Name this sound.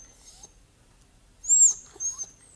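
dog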